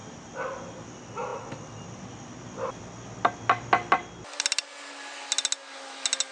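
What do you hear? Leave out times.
Butt of a brick trowel's wooden handle tapping a brick down into its mortar bed to bring it level with a straightedge.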